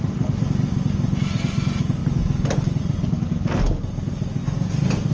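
Briggs & Stratton LO206 kart engine, a four-stroke single, idling steadily, with three sharp knocks in the middle.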